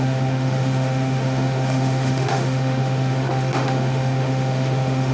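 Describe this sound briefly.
Steady low hum.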